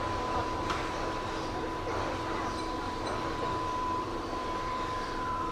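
Keihan electric train running, heard from inside the leading car: a steady rumble of wheels and running gear with a steady whine and a few sharp rail clicks, one about half a second in. A second, lower steady tone joins near the end.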